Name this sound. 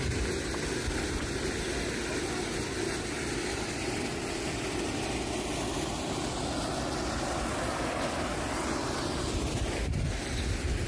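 fountain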